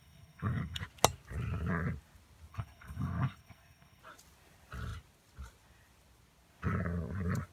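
Dog growling in several short bursts while tugging on a rope toy.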